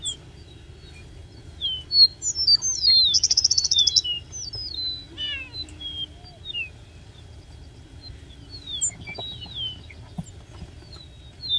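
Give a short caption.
Prairie songbirds singing and chirping in short high phrases, with two louder buzzy trills.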